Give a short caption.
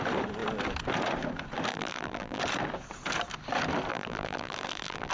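Empty plastic water bottles crinkling, crunching and clattering against each other and a plastic kiddie pool as a German Shepherd puppy steps and scrambles through them. The crackling is continuous and irregular, made of many sharp clicks.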